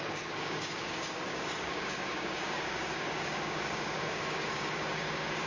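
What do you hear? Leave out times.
Spiral paper tube winding machine running.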